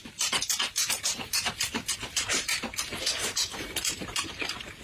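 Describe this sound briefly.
Close-miked eating sounds.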